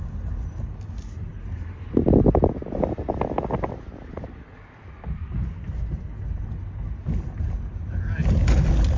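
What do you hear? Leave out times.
Steady low rumble of a car's tyres and engine heard inside the cabin while driving on a cracked paved road.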